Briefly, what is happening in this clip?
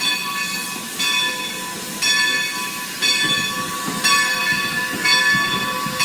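Strasburg Rail Road's 2-10-0 decapod steam locomotive #90.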